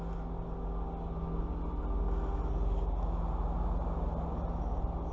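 An engine running steadily with a constant low hum and rumble, its pitch unchanging.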